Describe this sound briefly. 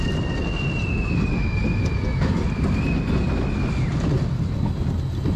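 Spinning roller coaster car running along its steel track with a steady rattling rumble.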